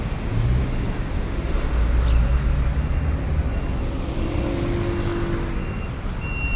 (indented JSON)
{
  "title": "Zhongshan S. Rd., Taipei City - soundwalk",
  "date": "2013-10-15 11:25:00",
  "description": "walking in the street, There are protest marches distant sound, Traffic Noise, Binaural recordings, Sony PCM D50 + Soundman OKM II",
  "latitude": "25.04",
  "longitude": "121.52",
  "altitude": "11",
  "timezone": "Asia/Taipei"
}